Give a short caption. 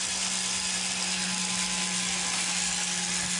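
Electric caulking gun's motor running steadily as it pushes a bead of urethane windshield adhesive out of the sausage-pack tube: one even hum with a hiss over it.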